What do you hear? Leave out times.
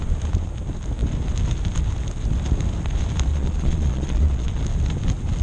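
Wind buffeting the microphone of a high-altitude balloon's payload camera: a steady low rumble with occasional faint ticks.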